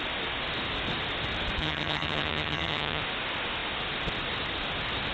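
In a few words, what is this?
tank gun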